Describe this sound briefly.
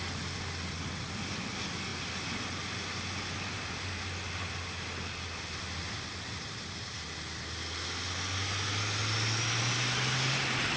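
Motorcycle engine running at road speed, heard from the bike with wind rushing over the microphone.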